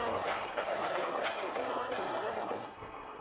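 Rushing, hissy outdoor sound from old archival field footage, with a few faint sharp cracks in the first half, fading toward the end.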